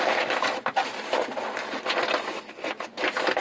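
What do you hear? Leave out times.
Irregular rustling and crinkling of an inflatable life vest's deflated nylon bladder and fabric cover, handled and tucked by hand while the vest is repacked.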